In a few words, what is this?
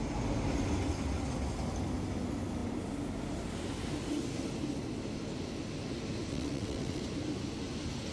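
train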